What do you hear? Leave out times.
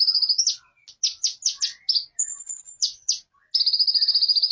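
A songbird singing loud, high-pitched phrases, long trills alternating with fast runs of short notes, each phrase breaking off into a brief silence before the next.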